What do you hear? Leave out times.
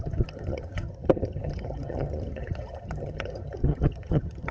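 Water gurgling and sloshing close to the microphone, with many scattered sharp clicks and knocks, as during sea diving.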